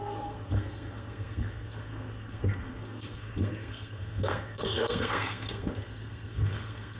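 Ghee melting in a hot nonstick kadai, giving faint scattered crackles and clicks over a low steady hum. A steel spoon stirs it near the end.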